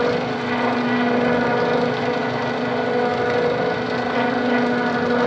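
Small electric motor of a homemade sawmill power feed running steadily, turning a roller chain over sprockets. A constant whirring hum with no change in speed: no speed controller is fitted yet.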